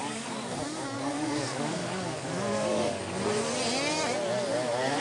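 Several fifth-scale off-road RC cars' small two-stroke petrol engines revving and easing off as they race, their pitches rising and falling over one another.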